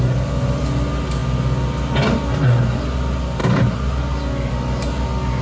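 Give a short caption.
Skid steer engine running steadily.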